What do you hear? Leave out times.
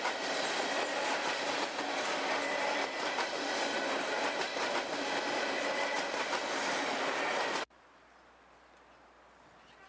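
Freight train's diesel locomotive sounding its multi-chime air horn in repeated long blasts as it approaches and passes.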